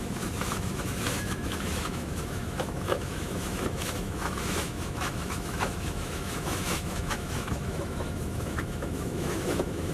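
Steady low background rumble with a faint steady hum and scattered faint clicks and ticks throughout.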